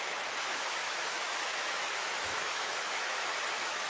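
A steady, even rushing hiss with no change in it, like running or falling water.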